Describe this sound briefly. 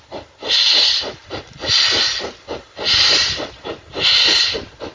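Ivatt Class 2MT 2-6-2 tank locomotive 41312 working steam.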